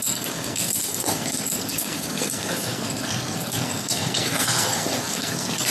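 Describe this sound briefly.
Chicken curry simmering in a kadai, bubbling and spitting steadily.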